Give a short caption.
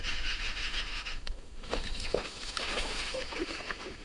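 A hooked spotted bass splashing at the surface beside a kayak as it is reeled in.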